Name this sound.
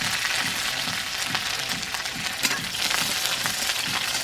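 frying food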